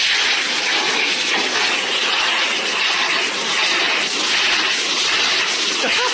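High-velocity pet grooming dryer blowing a loud, steady rush of air at close range.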